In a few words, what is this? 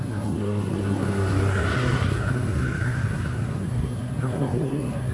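vehicle engine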